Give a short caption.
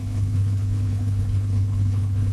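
Acura TL Type-S 3.2-litre V6 idling through straight pipes with no mufflers, a steady low exhaust drone.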